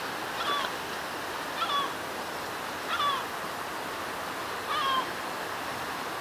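A bird calling four times, a second or two apart, each call short and dropping in pitch at the end, over the steady hiss of the sea. The calls stop about five seconds in.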